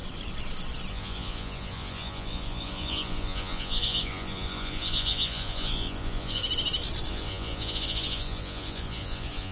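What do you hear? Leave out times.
Birds calling in an open meadow, northern lapwings among them.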